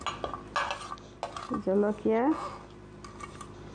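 A metal spoon clinking and scraping against a glass plate while sliced green chillies are pushed off it into a bowl, with a few sharp clinks in the first second and a half.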